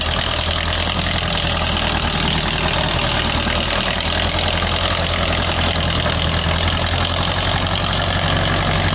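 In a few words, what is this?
diesel engine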